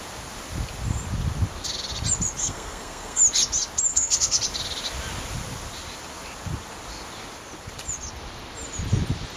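Blue tits calling: two runs of quick, high, down-slurred notes, the second and louder one starting about three seconds in. Gusts of wind rumble on the microphone near the start and again near the end.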